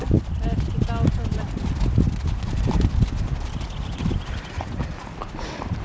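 Hooves of several horses clopping on a dirt track as they pass, with people talking over them.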